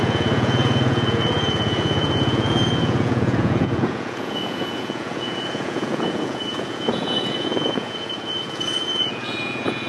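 Motorbike engine and rushing wind and road noise heard from the pillion seat of a moving motorbike taxi, with a thin steady high whine. About four seconds in, the low rumble drops away and the noise turns lighter.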